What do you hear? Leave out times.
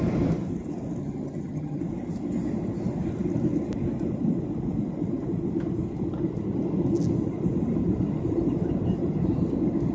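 Steady cabin noise of a jet airliner in flight, heard inside the cabin.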